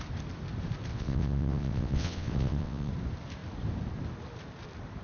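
Wind buffeting the camera microphone: a low rumble that swells about a second in and eases after about three seconds.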